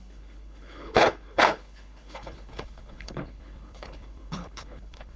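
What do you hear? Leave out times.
A breathy rush of air.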